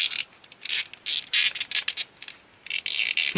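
Handling noise: a string of short, light scrapes and rustles as a plastic action figure is picked up and handled.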